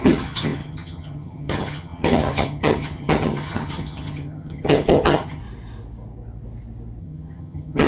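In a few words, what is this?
spoon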